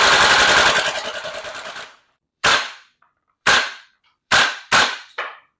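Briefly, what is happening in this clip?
Gas blowback airsoft rifles, a VFC HK416A5 among them, firing loud sharp single shots and quick doubles.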